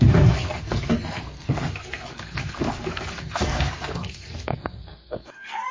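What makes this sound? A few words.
cat splashing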